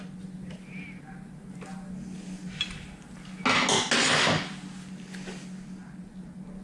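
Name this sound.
hand tools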